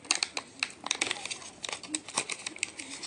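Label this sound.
candy wrapper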